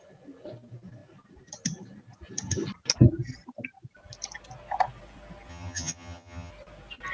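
Computer mouse button clicking: a handful of faint, scattered clicks.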